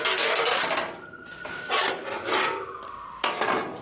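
Rubbing and scraping handling sounds on a workbench, with a sharp click a little before the end.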